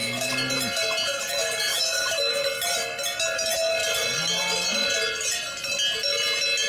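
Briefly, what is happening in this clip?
Many cowbells on a herd of cattle clanging together as the cows walk: a dense, steady jangle of overlapping bell tones.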